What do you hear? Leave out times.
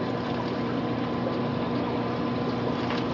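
Steady hum and rushing-water noise of aquarium pumps and filtration running in a fish room.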